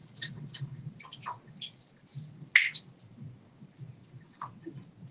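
Irregular water drips plinking in a small bathroom, a few a second, the loudest a little before two and a half seconds in.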